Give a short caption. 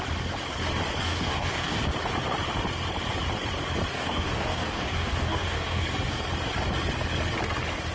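Honda Tiger's single-cylinder four-stroke engine running at a steady cruise, heard from the rider's seat with wind and road noise on the microphone.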